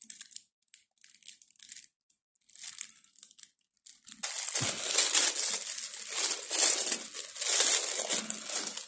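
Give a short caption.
Clear plastic shrink wrap on a clothes-folding board package crinkling in the hands.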